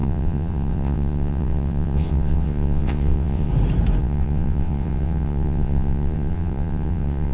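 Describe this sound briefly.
Car driving at highway speed, heard from inside the cabin: a steady low rumble of tyre and engine noise.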